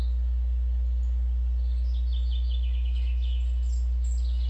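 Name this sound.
birds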